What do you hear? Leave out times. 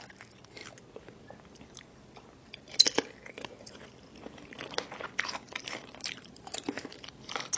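Close-miked eating: wet chewing and crunching of chicken feet in chili dip.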